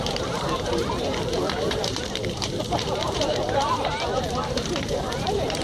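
Large bonfire burning, with frequent sharp crackles and pops, over the background chatter of people talking.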